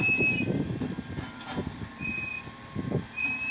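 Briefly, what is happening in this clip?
SDLG wheel loader's diesel engine running with an uneven rumble as it drives up to and lifts a big bag of fertilizer.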